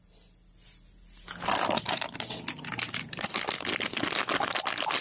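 Metal fork mashing boiled taro in a glass bowl: rapid clicking and scraping of the tines against the glass, starting about one and a half seconds in.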